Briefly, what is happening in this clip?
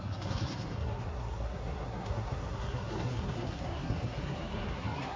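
Road traffic passing through a wide intersection.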